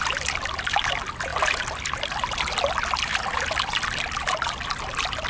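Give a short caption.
Steady rush of running, splashing water, an even hiss thick with small splashes.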